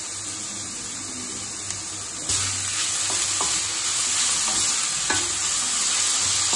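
Grated carrot and onion sizzling in oil in a stainless steel kadai while being stirred with a spatula. The sizzle gets louder about two and a half seconds in, with a few light scrapes of the spatula against the pan.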